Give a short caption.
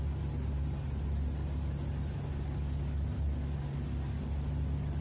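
Motorized outrigger boat's engine running at a steady, unchanging drone, heard from inside the passenger cabin, over a constant rush of water and wind.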